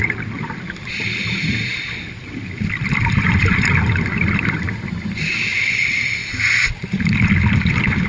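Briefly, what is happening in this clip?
Scuba diver breathing through a regulator, heard underwater.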